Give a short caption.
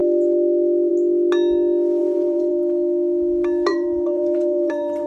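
A large four-foot Woodstock Chimes "Chimes of King David" wind chime, tuned to the pentatonic scale, blown by the wind.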